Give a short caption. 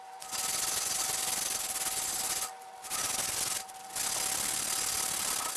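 Abrasive paper rubbed by hand over the metal of a cast-iron can opener clamped in a vise: rasping strokes in short spells that start and stop abruptly.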